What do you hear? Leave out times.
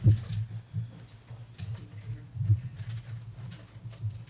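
Handling and movement noise.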